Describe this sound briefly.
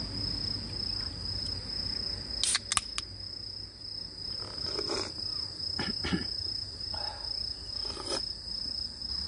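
Crickets trilling steadily at a high pitch, with a few sharp clicks and knocks over it.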